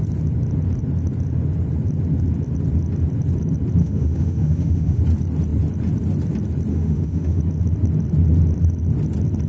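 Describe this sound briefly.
Car driving on a snow-packed road, heard from inside the cabin: a steady low rumble of engine and tyres, with short faint hisses now and then.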